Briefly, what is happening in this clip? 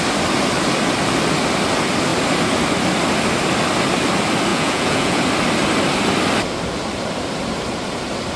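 Steady rushing of white water tumbling over the rocks and rapids of a mountain stream and a small cascade into a plunge pool.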